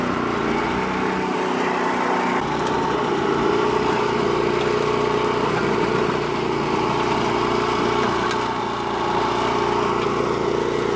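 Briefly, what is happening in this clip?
Small petrol engine of a rotary hoe running steadily.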